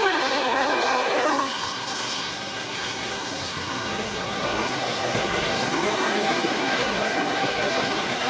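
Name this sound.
freight train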